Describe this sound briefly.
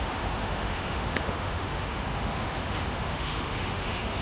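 Small birds chirping now and then over a steady low rumble, with a couple of faint clicks.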